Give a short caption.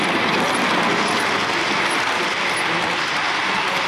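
Electric model train running along the layout track: a steady rolling rush of small wheels on the rails.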